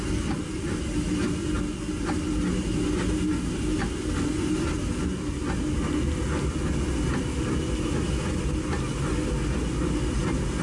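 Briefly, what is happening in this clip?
Disneyland Railroad steam train running along the track, with a steady rumble and a continual clicking of wheels over the rail.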